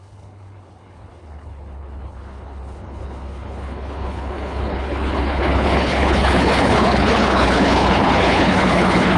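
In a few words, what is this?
train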